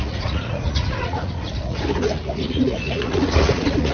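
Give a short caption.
Pigeons cooing, a string of short low coos repeating throughout.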